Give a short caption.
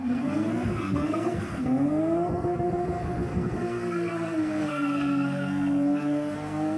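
BMW M5 drifting: the engine revs rise and fall as the car slides on loose dirt.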